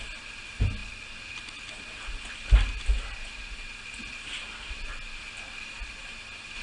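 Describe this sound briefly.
Steady room hiss with a few light knocks.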